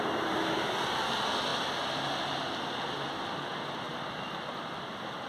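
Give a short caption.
Heavy rain falling steadily onto a wet street and pavement: a continuous rushing hiss of rain and splashing water.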